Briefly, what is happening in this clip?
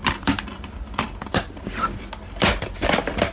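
A plastic DVD case and its disc being handled.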